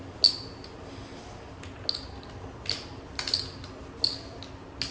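Casino chips clinking as a blackjack dealer stacks and pays out bets: several sharp, separate clicks, each with a short high ring.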